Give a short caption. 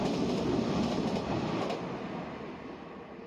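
Electric commuter train passing through the station without stopping, its wheels clattering over the rail joints.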